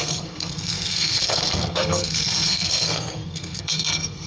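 Dry macaroni sliding off a ceramic plate and dropping into a pot of boiling water, a hissy rustle in stretches, with a couple of sharp clicks near the end.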